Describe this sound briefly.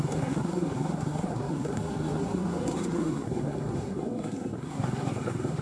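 Hero Splendor motorcycle's single-cylinder four-stroke engine running under throttle on a rough dirt track, heard from on the bike.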